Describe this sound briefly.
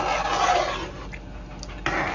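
A spoon stirring beans in seasoned water in a pot, scraping against the pot in several strokes.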